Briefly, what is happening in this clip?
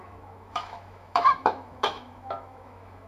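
A metal spatula scrapes and clanks against an aluminium wok in irregular strokes, stir-frying water spinach.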